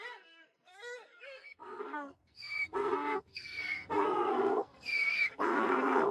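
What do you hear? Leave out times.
Deer calls: short pitched calls.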